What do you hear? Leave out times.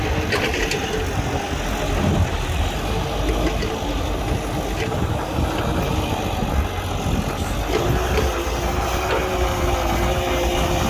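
Heavy diesel machinery running steadily, an excavator loading a dump truck.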